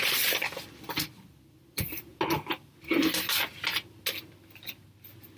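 Paper being handled: quiet, intermittent rustles and small ticks, with short gaps between them.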